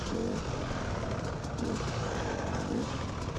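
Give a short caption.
KTM 250 EXC two-stroke dirt bike engine ridden at low speed, the throttle blipped again and again, each blip a short rising rev.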